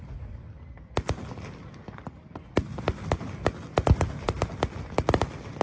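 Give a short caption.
Fireworks display.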